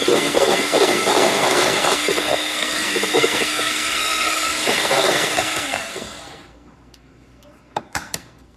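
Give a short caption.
Electric hand mixer beating a freshly cracked egg into pound cake batter.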